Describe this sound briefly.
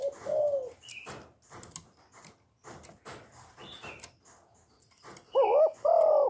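Caged spotted dove cooing.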